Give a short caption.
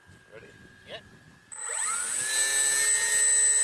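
Electric RC model glider's motor and propeller running up to full power at launch: a sudden loud, high steady whine with a buzz beneath it. It slides down in pitch and fades as the model climbs away.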